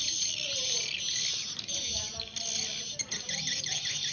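Swiftlet lure call played through the two horn tweeters of a Piro MW-88 swiftlet-house amplifier: dense, high twittering and chirping of edible-nest swiftlet calls, used to draw swiftlets into a bird house.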